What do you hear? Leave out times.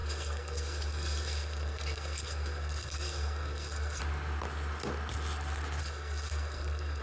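Padded paper mailer being handled, with rustling and crinkling and a few sharp clicks, over a steady low hum.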